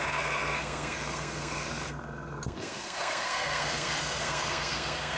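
Airbrush spraying paint with a steady hiss over the steady low hum of its compressor. The spray breaks off briefly about halfway through, with a click, then starts again.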